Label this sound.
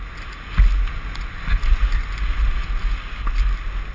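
mountain bike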